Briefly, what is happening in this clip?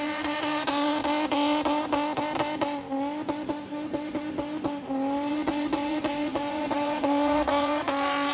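Holden Commodore wagon's engine held at high revs through a burnout, the rear tyres spinning and squealing in the smoke. The revs dip briefly and climb back several times.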